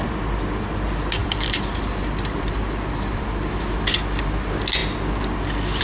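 Plastic clicks of a disposable biopsy gun being cocked: the trigger part is pulled back to load the needle and the mode switch is moved. There are several sharp clicks spread through the stretch, with the loudest about five seconds in and a quick pair about a second later.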